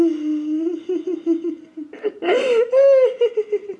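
A young woman's nervous, high-pitched laughter. It starts as a held, quavering tone and breaks into louder, higher laughs after about two seconds. It is fearful laughter at a cockroach she hates.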